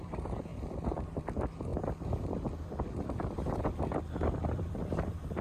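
Wind buffeting the microphone on the open deck of a moving cruise boat: a steady low rumble with uneven gusts throughout.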